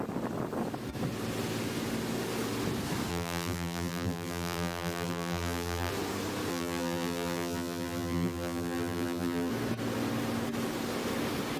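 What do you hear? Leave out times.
Wind buffeting the microphone over the rush of the sea against a moving fishing boat, with the boat's engine droning steadily underneath.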